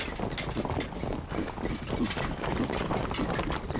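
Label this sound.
horse hooves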